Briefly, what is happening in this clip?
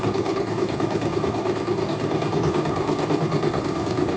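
CNY computerised embroidery machine stitching at a steady rapid pace, the needle bar chattering evenly as the hoop carriage shifts the fabric.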